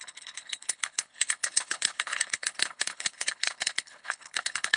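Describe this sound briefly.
Steel tools clinking and knocking against a gearbox's aluminium casing as a home-made bearing puller, threaded rods, a steel plate and nuts, is set up and tightened with a spanner to draw out a bearing outer race.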